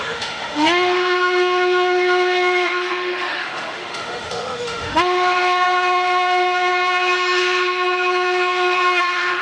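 Steam whistle of Norfolk & Western 2-6-6-4 articulated locomotive 1218 blowing two long blasts on one steady note. The first lasts about two seconds and the second about four, and each slides up in pitch as it starts. Crowd murmur fills the gap between them.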